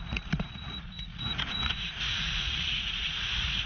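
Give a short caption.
Freefall wind rushing over a helmet-mounted camera's microphone, a loud steady roar.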